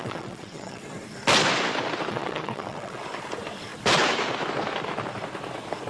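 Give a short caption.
Artillery shells exploding one after another.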